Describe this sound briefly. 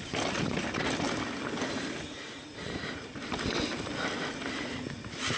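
Mountain bike ridden along a dirt trail: steady tyre and wind noise, with frequent knocks and rattles of the bike over bumps and a few brief squeals.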